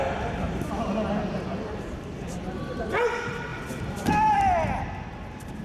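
Short, sharp shouts in a karate kumite bout, the loudest a high call falling in pitch near the end, with sharp knocks just before the shouts.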